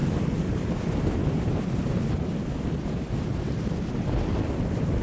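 Strong wind buffeting the microphone over breaking surf and waves washing up the beach: a steady low rumble with a hiss of surf.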